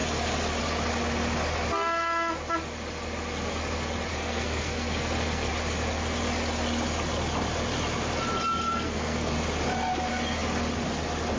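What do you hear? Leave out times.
Narrow-gauge diesel locomotive running with a steady low engine drone as it hauls the carriage along.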